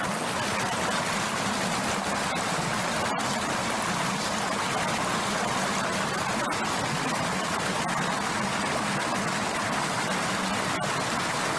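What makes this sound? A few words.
stream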